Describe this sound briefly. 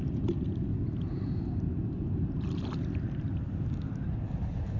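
Steady low rumble of wind on the microphone, with a few faint clicks scattered through it.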